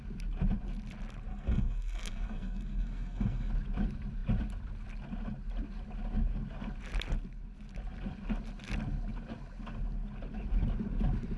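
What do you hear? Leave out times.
Wind buffeting the microphone aboard a small sailing dinghy under way in chop, a heavy steady rumble. Water splashes and slaps against the hull, with frequent short knocks as the boat works through the waves.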